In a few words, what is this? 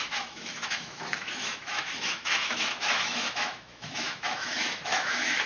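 scissors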